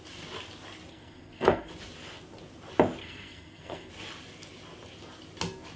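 A gloved hand rubs and squeezes seasoned raw steak in a glass mixing bowl, giving soft handling noise. Four sharp knocks sound as the bowl or hand bumps, the loudest two about one and a half and two and a half seconds in.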